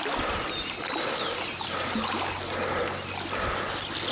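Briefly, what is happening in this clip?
Water sloshing and splashing as a hooked bighead carp struggles at the surface by the bank.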